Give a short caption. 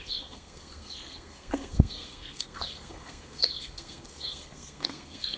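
Birdsong.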